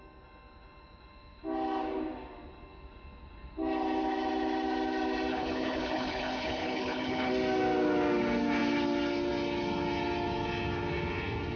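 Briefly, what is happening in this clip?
Canadian Pacific freight locomotive's horn sounding the grade-crossing signal.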